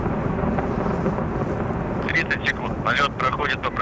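Distant, steady low rumble of a Proton-M rocket's first-stage engines during ascent, with sharper crackling sounds in the second half.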